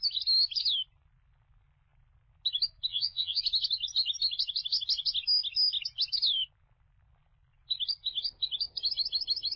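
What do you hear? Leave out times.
European goldfinch singing.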